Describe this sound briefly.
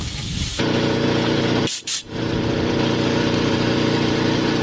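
Compressed air hissing as a welded steel cooling pipe is pressurised for a leak test.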